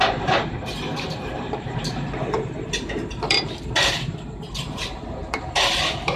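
A ladle stirring and scraping around an aluminium pot of boiling rice, in irregular strokes, the loudest about three and a half and five and a half seconds in.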